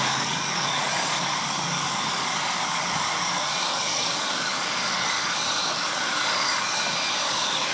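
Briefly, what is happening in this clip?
Handheld electric heat gun running steadily, its fan blowing a constant rush of hot air with faint steady whining tones on top.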